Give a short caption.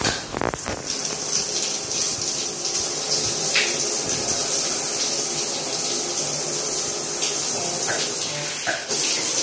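Water spraying from a shower head and splashing onto a membrane-lined wall and into a plugged shower pan, filling it for a leak test.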